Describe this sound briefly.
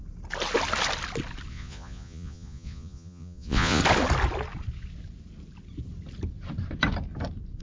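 Sounds of a fishing kayak on the water.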